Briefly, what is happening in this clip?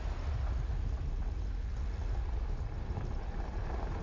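Wind buffeting the microphone and wide road tyres rolling over fresh snow as an electric cruiser bike rides along.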